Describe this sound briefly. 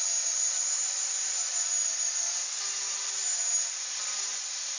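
Angle grinder with a 240-grit sanding disc on a backing pad, sanding the live edge of an ash slab. It gives a loud, steady high whine with small dips in pitch as the disc is pressed onto the wood.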